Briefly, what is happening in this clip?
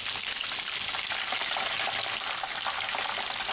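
Battered chicken pieces (tori-ten) deep-frying in a pan of hot oil.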